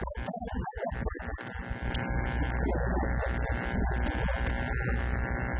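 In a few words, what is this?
mains hum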